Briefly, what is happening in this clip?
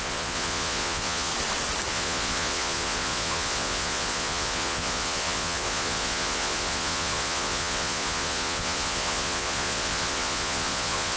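Steady rain falling: an even, unbroken hiss, brighter in the high range than the low.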